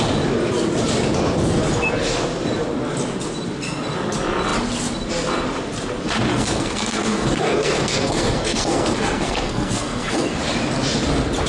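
Thuds and slaps of boxing gloves landing in a sparring exchange, mixed with footwork on the ring canvas, echoing in a large hall. The blows come thicker and louder from about six seconds in.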